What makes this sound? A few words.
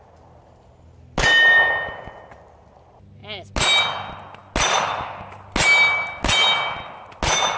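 pistol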